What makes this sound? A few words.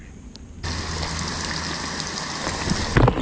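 rain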